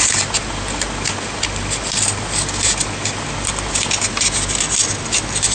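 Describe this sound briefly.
Folded origami paper crinkling and rustling in the fingers as it is creased and shaped, in faint, irregular short crackles.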